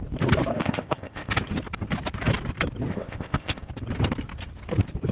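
Metal tubes of a folding kayak frame clinking and knocking as the frame is lifted and fitted together: irregular short metallic clicks and knocks.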